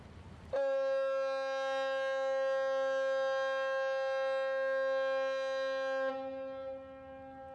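A ferry's fog horn sounds one long blast, a steady note about five and a half seconds long, then dies away with a trailing echo. It is a fog signal from a ship close by but unseen in thick fog.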